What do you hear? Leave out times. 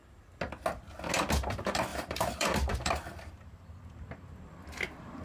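Quick clicks and clacks of a MEC shotshell reloading press being worked by hand.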